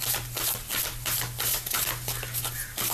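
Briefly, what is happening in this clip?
A deck of oracle cards being shuffled by hand.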